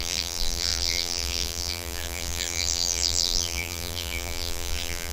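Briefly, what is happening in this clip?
Several songbirds singing at once, with overlapping high trills and chirps.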